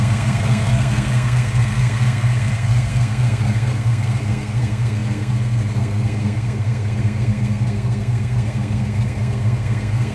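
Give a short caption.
A 1988 Ford Mustang Fox body's 5.0-litre V8 idling steadily, running again now that its no-start ignition fault is fixed.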